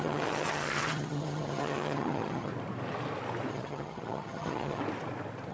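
Wind rushing over the microphone above open sea, with a loud gust about half a second in. Under it runs a low steady hum that drops away about two seconds in.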